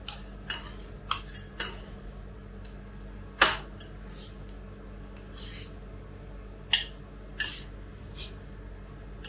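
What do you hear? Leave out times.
Two steel spatulas tapping, chopping and scraping on a frozen steel cold plate as banana is chopped into a rolled ice cream base.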